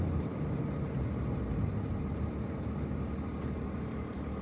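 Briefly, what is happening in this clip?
12-valve Cummins 5.9 L inline-six diesel running, heard from inside the pickup's cab while driving.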